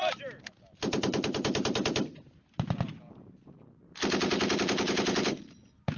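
M240B 7.62 mm belt-fed, gas-operated machine gun firing two rapid bursts of a little over a second each, about one and four seconds in, with shorter groups of a few shots between them and near the end.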